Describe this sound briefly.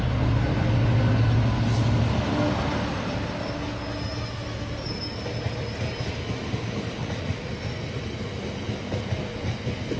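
OO gauge model diesel locomotive hauling a rake of car-carrier wagons past.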